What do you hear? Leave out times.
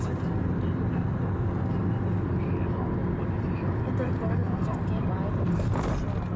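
Steady engine and road rumble of a car driving slowly in city traffic, heard from inside the cabin, with voices talking underneath.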